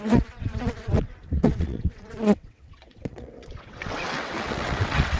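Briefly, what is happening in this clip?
African bull elephant thrashing its trunk in shallow river water: a few separate slaps and sloshes.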